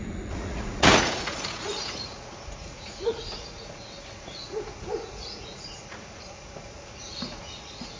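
A sudden loud crash about half a second in, like breaking glass, trailing off over about a second. It is followed by quiet outdoor ambience with scattered faint bird-like chirps.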